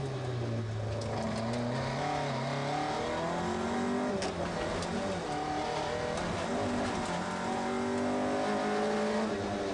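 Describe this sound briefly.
Opel Ascona A rally car's engine at full stage pace, heard from inside the cabin: the pitch climbs hard through each gear and drops back on gear changes and lifts, again and again.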